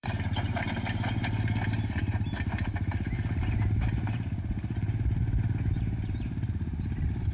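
A four-wheeler's engine running at a steady low throttle as the ATV rolls slowly, with a fast, even exhaust pulse. It cuts in suddenly just after the start.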